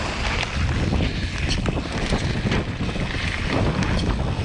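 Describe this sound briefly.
Wind buffeting the camera microphone of a mountain bike descending a dirt trail, over the rumble of tyres rolling on dirt and scattered knocks as the bike hits bumps.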